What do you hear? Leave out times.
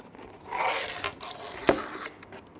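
Handling noises.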